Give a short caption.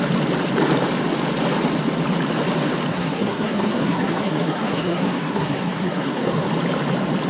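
Steady, even rush of flowing river water.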